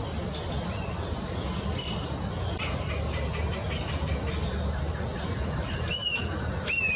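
Rufous-tailed jacamar calling: a few faint high notes, then near the end two loud, sharp, high-pitched down-slurred notes about two thirds of a second apart, over a steady thin high-pitched whine.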